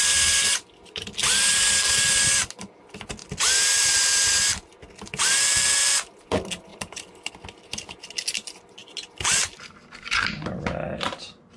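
Cordless electric screwdriver backing screws out of an RC buggy's center differential mounts in four short runs, each with a steady whine that rises quickly as the motor spins up. After the fourth run, light clicks and knocks of small parts being handled.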